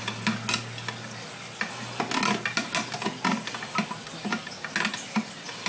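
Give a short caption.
Water being stirred in a small Sea-Monkeys tank to dissolve the water-purifier powder. The stirrer gives a steady run of quick, irregular clicks and taps throughout.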